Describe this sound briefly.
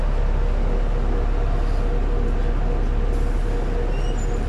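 City bus engine idling at a stop, a steady low rumble with street traffic around it.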